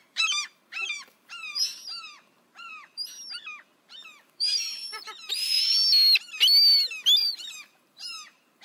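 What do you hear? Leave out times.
Seagulls calling.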